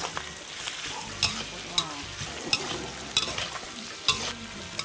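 Pieces of duck skin frying in hot oil in a wok, with a steady sizzle as they are fried until crisp. A metal spatula stirs the skin and knocks against the wok with a sharp clink about once a second.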